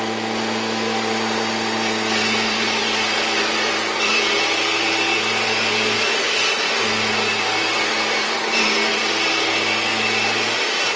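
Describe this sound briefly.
A 1999 Kirby G5 upright vacuum cleaner running steadily on carpet.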